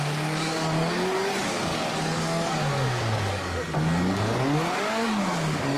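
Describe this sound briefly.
Engine of a custom-built 4x4 off-road buggy revving hard as it churns through a deep mud pit.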